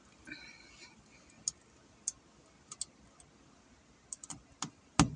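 Hands untying a thin cord from a car's rear-view mirror: scattered small clicks and ticks of handling, the loudest a sharp knock near the end.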